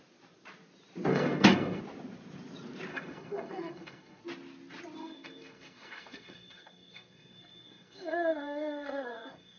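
Elevator doors sliding with a loud thud about a second in. A short steady chime follows midway, then a faint, steady high whine. Near the end a toddler sings out a wavering, high-pitched sound.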